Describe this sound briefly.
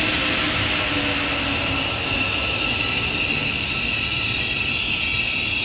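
Suin-Bundang Line electric train pulling out of the station past platform screen doors.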